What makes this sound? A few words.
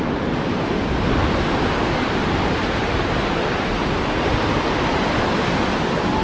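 ocean waves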